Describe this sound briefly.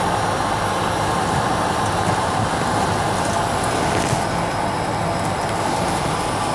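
Grundfos CR3-10 vertical multistage centrifugal pumps running together on a booster set: a steady hum and rush of motors and water.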